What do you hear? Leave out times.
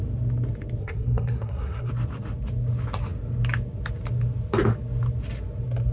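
Cardstock pieces handled and set down on a craft mat: scattered light taps, clicks and paper scrapes.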